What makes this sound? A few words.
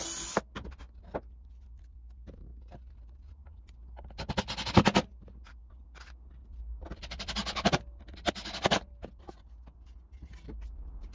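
cordless drill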